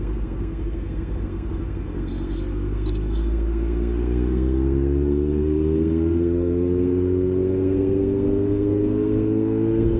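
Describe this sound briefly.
Kawasaki Z900's inline-four engine running at a steady cruise.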